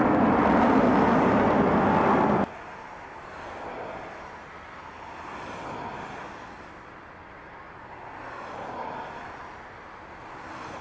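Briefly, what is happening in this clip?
Airbus A380's four jet engines at take-off thrust during the climb-out: a loud, dense roar with a slowly falling whine.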